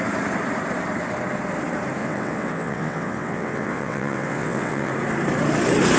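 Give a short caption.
Go-kart engines running on the track.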